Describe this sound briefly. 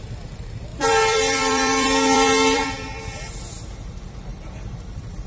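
Loud horn blasts over a steady low rumble.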